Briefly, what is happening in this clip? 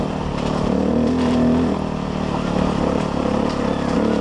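Dirt bike engine running under way on a trail, its revs rising and falling with the throttle.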